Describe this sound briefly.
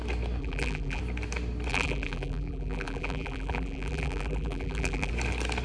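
Plastic bag of light brown sugar crinkling in rapid, irregular clicks as it is squeezed and shaken to empty the sugar into a bowl.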